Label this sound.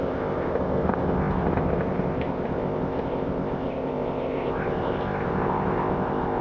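diesel locomotive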